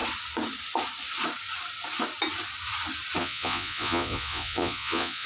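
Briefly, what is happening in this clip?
Wooden spoon stirring pasta and vegetables in a metal pan, scraping and knocking the metal in quick repeated strokes over a steady sizzle of frying.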